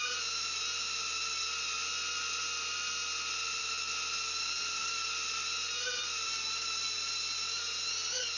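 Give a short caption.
Brushless motors and propellers of a BetaFPV Aquila16 FPV quadcopter whining loudly at a steady pitch in flight.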